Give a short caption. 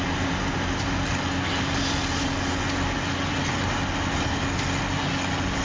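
Steady engine rumble with a low hum and a hiss over it, like a heavy vehicle or turbine running, unchanging throughout.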